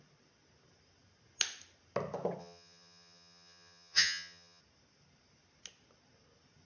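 Scissors snipping through braided cord with a sharp click, followed by a short clatter as the scissors are set down on the table. A pocket lighter is then struck with a sharp click, and a second, softer click comes about a second and a half later as it lights.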